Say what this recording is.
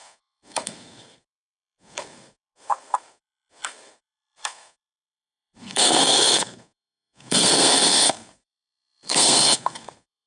Sound effects > Objects / House appliances
Camera - Cheap Digicam (Lens, AF and Shutter)
A cheap Canon digicam turning on and off, autofocusing, zooming in and out and taking a photo. Recorded with a Zoom H2n, using only the mid microphone (single cardioid condenser)